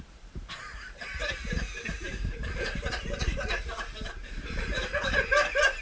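Men chuckling and snickering, starting about a second in.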